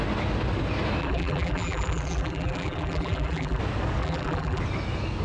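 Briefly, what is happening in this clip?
A model locomotive's sound system sounds its horn in the grade-crossing pattern: long, long, short, long.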